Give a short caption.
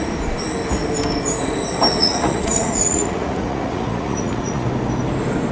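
Enoshima Electric Railway (Enoden) electric trains running slowly on the track, wheels rumbling on the rails with high-pitched wheel squeal.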